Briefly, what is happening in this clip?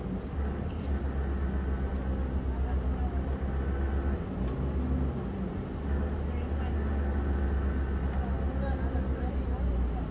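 Engine and road noise inside a moving city bus: a steady low drone whose engine note rises and falls as the bus pulls through traffic.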